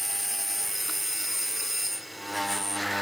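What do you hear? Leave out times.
A woodworking power tool running with a steady high whine.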